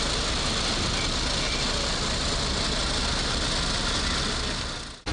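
Fire engines' engines running steadily, a low hum under a broad even noise. The sound fades and cuts out for an instant near the end, then returns with a stronger low hum.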